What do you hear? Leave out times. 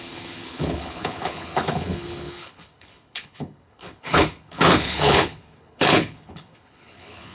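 Cordless power tools at work drilling and fastening a spoiler to a car's trunk lid.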